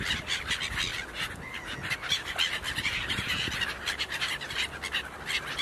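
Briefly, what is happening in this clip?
A flock of black-headed gulls calling constantly, many harsh cries overlapping, with sharp flutters and clicks among them. A steady low rumble runs underneath.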